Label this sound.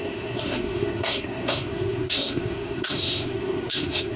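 wok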